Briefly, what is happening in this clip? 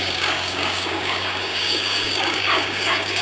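Dogs barking and yipping.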